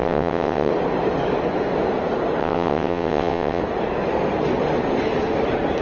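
New York City subway train running through the station, loud and steady.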